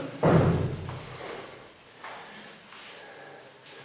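A dull knock about half a second in that fades over about a second, followed by faint handling sounds. It comes from a heavily loaded barbell being gripped with lifting straps as it rests on its box supports.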